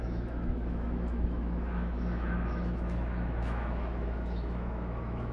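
Steady low mechanical hum of the outdoor city background, with faint high ticks and two short soft knocks in the first second and a half.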